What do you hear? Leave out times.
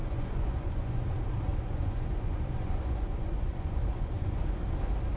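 Steady road and engine noise heard inside a moving car's cabin: a loud, even low rumble of tyres on the road and the engine while cruising on a highway.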